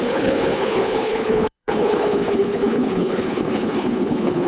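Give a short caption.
JR 205-series electric commuter train running past along the platform, its rumble growing louder as it comes in, with a whine that slowly falls in pitch.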